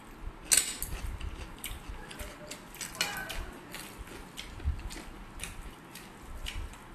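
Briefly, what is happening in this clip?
Two people eating a rice meal with their hands: chewing, with the soft sounds of fingers mixing rice and curry on plates and scattered small clicks and taps.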